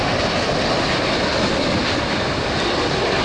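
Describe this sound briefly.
Twin-engine wide-body jet airliner on final approach.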